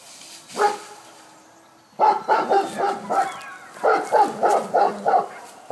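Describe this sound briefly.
Giant Schnauzer barking defensively at a stranger approaching the fence.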